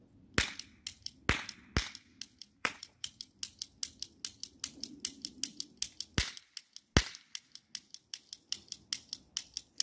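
Toy cap gun fired empty, its trigger and hammer snapping over and over at about three or four clicks a second, with a few much louder snaps among them.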